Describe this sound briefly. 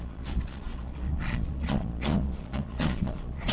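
Steel rear coil spring of a Toyota LandCruiser 200 Series, fitted with an airbag inside, being turned and worked into its spring seat by hand: a string of irregular knocks and clunks, about a dozen, over a steady low rumble.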